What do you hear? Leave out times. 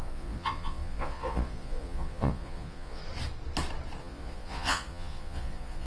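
Kitchen knife cutting vegetables on a cutting board: about ten sharp knocks at irregular intervals, over a low steady hum.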